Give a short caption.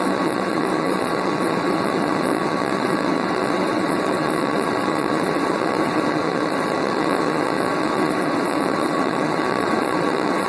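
Cabin sound of a 2001 New Flyer C40LF transit bus standing still, its repowered Doosan CNG engine idling under the rush of the air conditioning. The hum is steady, with a constant high whine riding on top.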